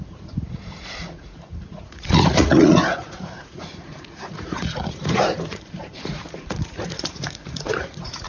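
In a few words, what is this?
dog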